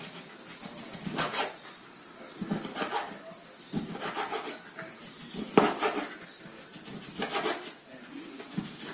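A knife sawing slices off a sausage on a cutting board: a string of short rasping strokes, roughly one to two seconds apart, some ending in a light knock of the blade on the board.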